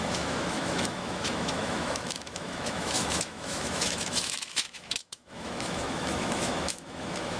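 Paper coupon inserts rustling and crinkling as a kitten paws, pounces and scrambles on them, a dense crackle with many small clicks that drops away briefly a little past halfway and again near the end.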